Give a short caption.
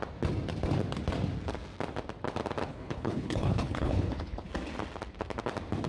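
Fireworks display in full barrage: a dense, unbroken run of bangs from shells and mortars, with crackling between them.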